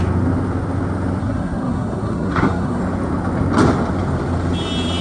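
Heavy diesel engines of a hydraulic excavator and dump trucks running steadily at a low hum while soil is loaded, with two sharp knocks about two and three and a half seconds in, the second louder.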